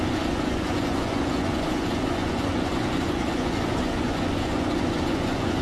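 A steady low droning hum, even and unchanging throughout.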